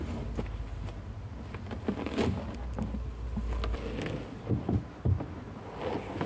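A few dull knocks and thuds of a wooden pig feeder being shifted and set down on grass, with footsteps.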